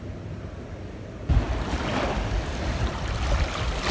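Small sea waves washing onto a sandy beach, with wind rumbling on the microphone, starting suddenly about one and a half seconds in after a quieter moment.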